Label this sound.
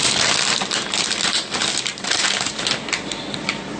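plastic bag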